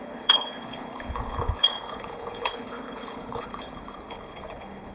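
Tea poured from a glass gaiwan into a glass pitcher, the lid held ajar, with light trickling and several sharp clinks of glass on glass; the loudest clink comes about half a second in.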